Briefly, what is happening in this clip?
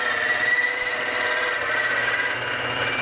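Ryobi cordless drill turning a 1-inch Ideal hole saw through the sheet-steel side of an electrical enclosure. A few light clicks come first as the saw is set on the mark.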